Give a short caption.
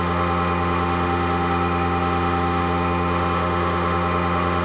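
A small makeup airbrush compressor running with a steady, even hum, driving a Dinair airbrush gun while foundation is sprayed onto the face.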